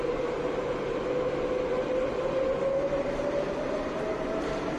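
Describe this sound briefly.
RapidKL Monorail four-car train running along its elevated track, heard from on board: a steady motor whine over continuous rolling noise.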